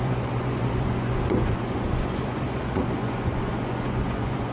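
Gas hood strut being pumped in and out by hand to prime it before installation, with a sharp clack about one and a half seconds in and a lighter one about three seconds in. A steady low hum runs underneath.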